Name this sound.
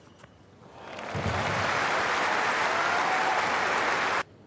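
applause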